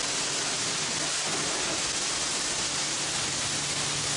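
Car-wash high-pressure washer spraying a loud, steady hiss of water, with a faint low steady hum under it.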